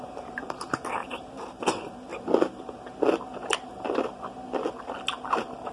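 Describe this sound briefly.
Crunchy bites and chewing of a whole dill pickle: a run of short, irregular crunches.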